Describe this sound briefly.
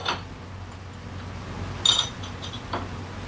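Several sharp metallic clinks and taps as the metal parts of a Honda Forza 350 scooter's CVT drive pulley are handled and fitted by hand. Three of them are loud.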